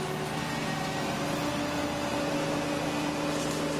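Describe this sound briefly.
Forestry mulcher running under load, its mulching head grinding brush and wood. A steady engine drone sits under a continuous crackle of splintering wood.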